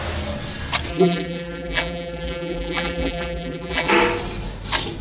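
A clock ticking steadily, once a second. About four seconds in, a louder splash as a hand plunges into the water of a glass fish tank.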